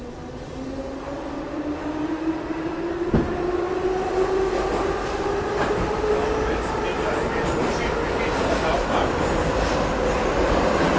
Soundscapes > Urban
Tbilisskoe Metro
A metro train in Tbilisi travelling several stations. Recorded by Zoom H1n from the inside of the car.
announcement, field-recording, Georgia, Georgian, metro, platform, rail, railway, railway-station, station, subway, Tbilisi, train, train-station, transport, tube, underground